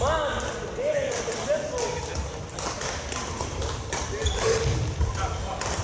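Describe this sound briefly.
Badminton play in a large, echoing sports hall: sharp racket hits on shuttlecocks, frequent and irregular, from this and neighbouring courts, over a constant babble of voices.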